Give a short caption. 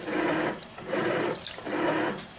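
Brastemp Eggo 1 kg mini washer agitating a load of tablecloths in its final rinse.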